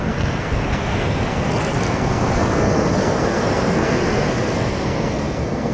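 Surf washing onto the beach in a steady roar of breaking waves, with wind on the microphone; a single thump sounds just after the start.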